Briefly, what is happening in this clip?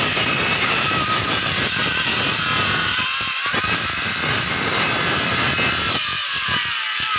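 A few light knocks from handling.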